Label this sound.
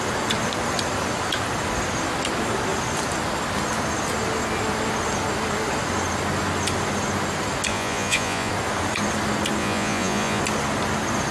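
eating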